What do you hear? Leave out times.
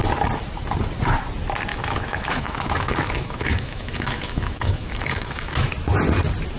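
Slime being poked, pressed and squeezed by fingers.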